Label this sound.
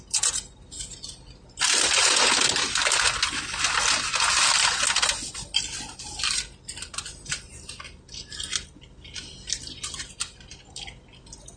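chewing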